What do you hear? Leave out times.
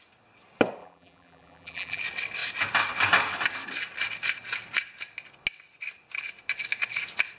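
Scraping and scrubbing inside a small metal Tecumseh carburetor float bowl with a pick and wire brush, working out hardened fuel deposits.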